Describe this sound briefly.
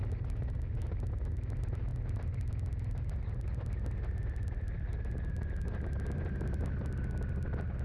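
Steady low rumble of a vehicle driving along a road, picked up by a camera mounted on the vehicle.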